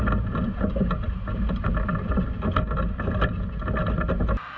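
Wind buffeting the microphone: a loud, gusty low rumble with irregular thumps, cutting off abruptly near the end.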